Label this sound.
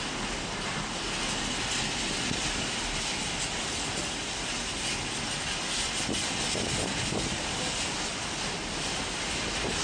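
freight train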